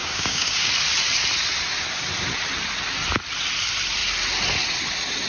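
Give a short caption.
City street noise on a snowy road: a steady rush of passing traffic with wind buffeting the microphone.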